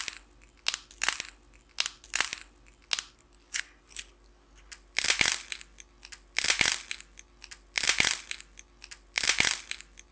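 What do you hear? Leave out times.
Clay churro model with a dried outer crust crackling and crunching as fingers squeeze, bend and tear it apart.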